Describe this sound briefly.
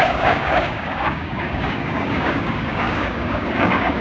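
Aircraft flying past at an air show.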